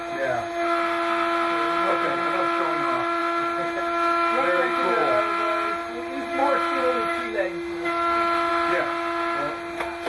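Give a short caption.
A steady electrical hum holding one pitch with a ladder of overtones, briefly dipping a few times. Faint conversation sits in the background.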